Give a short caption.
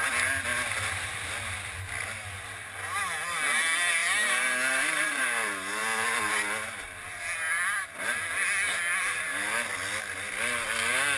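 Suzuki RM250's two-stroke single-cylinder engine revving hard, its pitch climbing and dropping over and over through the gears and turns of a motocross race, heard from the rider's helmet.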